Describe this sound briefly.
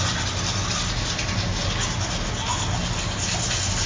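Two people brushing their teeth with manual toothbrushes: faint, steady scrubbing of bristles on teeth, over a low steady hum.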